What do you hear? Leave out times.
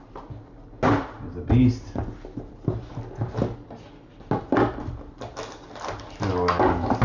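Foil trading-card packs being ripped open and crinkled by hand, with cards handled and set down on a table: an uneven run of sharp crackles, rustles and clicks.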